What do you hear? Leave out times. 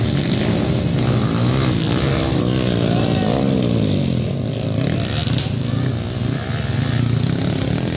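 A pack of racing dirt bikes and four-valve underbone motorcycles accelerating hard off the line, several engines revving up and down over one another.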